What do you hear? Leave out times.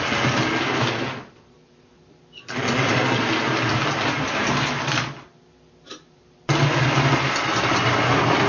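American Flyer S-gauge model locomotive running along the track, its electric motor whirring.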